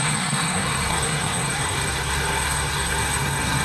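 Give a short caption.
Ford 6.0 Powerstroke V8 turbodiesel idling steadily at the exhaust tip, still warming up a few minutes after a cold start in freezing weather.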